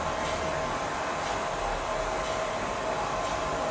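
Steady whirring fan noise with a few faint steady tones, under a few faint strokes of a marker on a whiteboard.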